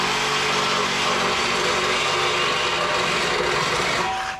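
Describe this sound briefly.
Milwaukee Sawzall cordless reciprocating saw cutting through a steel car frame rail.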